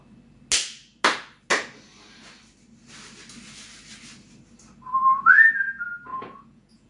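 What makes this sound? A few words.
human whistling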